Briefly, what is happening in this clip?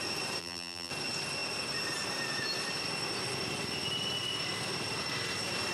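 Steady high-pitched drone of a cicada chorus: several even tones held over a constant hiss.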